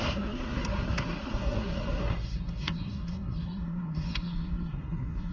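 Diesel fuel-polishing pump running with a steady hum while it circulates fuel through the tank. A higher tone drops out suddenly about two and a half seconds in, leaving the lower hum with a few light clicks.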